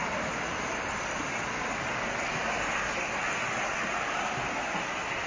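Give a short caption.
Steady rushing noise of flowing river water.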